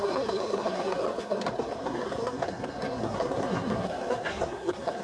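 Skateboard wheels rolling over rough pavement, a steady rumble with scattered sharp clacks of the board; a few seconds in the deck slides along a metal rail, with a cluster of knocks.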